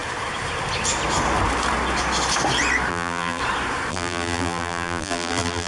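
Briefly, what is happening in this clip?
Goat kid's hooves tapping and clattering on a wooden log and slatted bench: scattered light taps.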